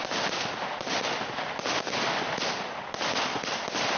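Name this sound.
fireworks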